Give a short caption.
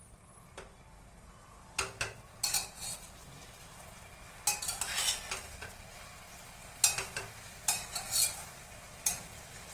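Metal spatula and fork scraping and clinking against the side of a metal pressure-cooker pot as bottle gourd and peas are stirred. The strokes come at irregular intervals, over a steady faint sizzle from the frying vegetables.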